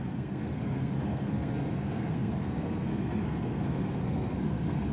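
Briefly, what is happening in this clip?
Steady cabin noise inside an Airbus A330-300 airliner on its landing approach: a constant low rumble of the engines and airflow, with a few small clicks.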